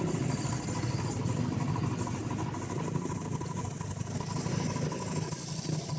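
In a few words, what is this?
jeep engine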